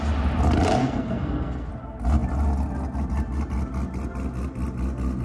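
Supercharged V8 engine of a heavily modified Chevrolet Camaro ZL1 1LE revving, swelling to a peak about half a second in. It dips, surges again around two seconds in, then runs on with a pulsing low rumble.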